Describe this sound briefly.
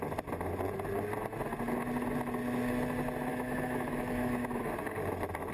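1979 Kawasaki Invader 440 snowmobile's two-stroke engine running at a steady cruise, with track and running noise.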